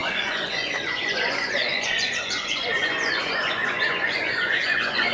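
White-rumped shamas singing: a dense run of quick, varied whistles and trills, with several songs overlapping and no break.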